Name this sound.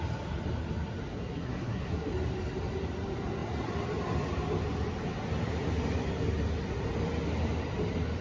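train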